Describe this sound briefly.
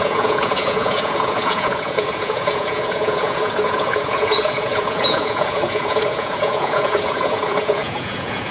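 A steady outdoor hiss.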